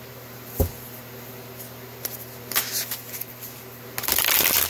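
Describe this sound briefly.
A deck of cards being shuffled by hand: a few single card taps and clicks.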